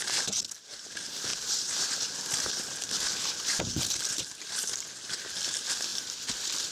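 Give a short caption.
Footsteps crunching and rustling through dry fallen leaves at a brisk walking pace.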